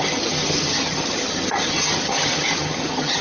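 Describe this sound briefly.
Whelk meat and garlic sizzling in a non-stick frying pan while a wooden slotted spatula stirs them, tapping and clicking against the pan many times.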